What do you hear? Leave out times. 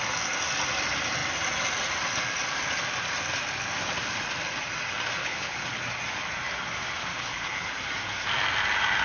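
Tri-ang OO gauge Princess-class model locomotives running with rakes of old Tri-ang coaches: a steady rattling whir of the motors and the coaches clattering along the track. The noise comes from the coaches still running on their original Tri-ang wheels.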